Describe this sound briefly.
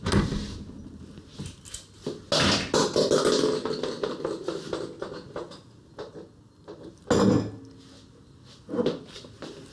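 Kitchen handling sounds: knocks from a refrigerator door and a glass bottle being set about, and wine poured into a stemmed glass.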